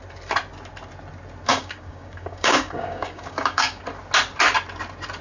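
Clear plastic clamshell packaging around a pair of SODIMM memory modules being prised open by hand: irregular sharp plastic cracks and crinkles, about eight of them, the loudest about two and a half seconds in.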